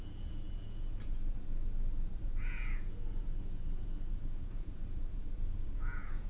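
A crow cawing three times in short calls, about three seconds apart, over a steady low hum.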